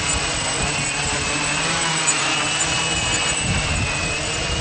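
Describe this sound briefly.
A quadcopter's four electric motors and propellers whining as it hovers and manoeuvres low, the pitch of the whine wavering up and down as the motors change speed, over a low rumbling rush of propeller wash.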